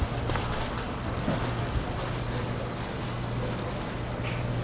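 A steady low mechanical hum under a constant noisy background, typical of a busy market stall, with a few soft knocks now and then.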